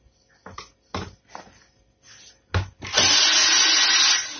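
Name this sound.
power tool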